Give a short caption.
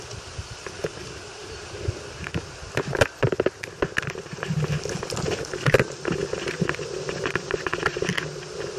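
Outdoor street noise.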